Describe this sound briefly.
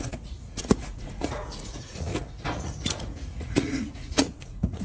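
Hoof-trimming tools cutting and scraping a donkey's overgrown, thick hoof: irregular sharp clicks and cracks, with short bouts of scraping between them.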